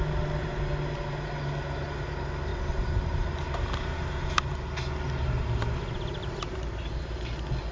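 Engine of a Challenger self-propelled crop sprayer running steadily as it drives across the field spraying, heard from a distance as a low drone. A few sharp clicks come through in the middle.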